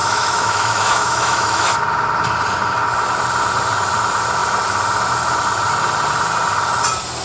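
Airbrush and its compressor running: a steady hiss of air with a steady whine underneath. The hiss drops out briefly twice, and everything stops about seven seconds in.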